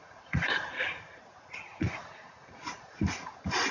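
Sharp clicks and knocks from a computer mouse and desk handling, about six of them at uneven intervals, some in quick pairs, with a soft rustle between two of them.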